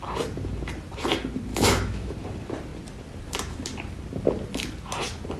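Close-miked eating of soft cream cake from a spoon: wet mouth clicks and chewing in irregular short strokes, about one or two a second, the loudest about one and a half seconds in.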